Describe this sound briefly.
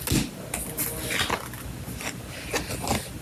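Pokémon trading cards handled and slid against one another, giving a few short clicks and rustles over quiet room tone.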